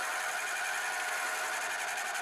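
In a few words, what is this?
milling machine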